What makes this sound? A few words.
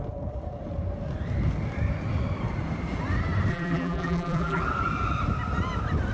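roller coaster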